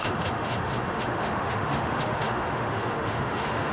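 A parts brush scrubbing a gasoline-soaked Briggs small-engine block in a bucket, in a quick, irregular run of bristle strokes against the metal. The gasoline soak has softened the grime.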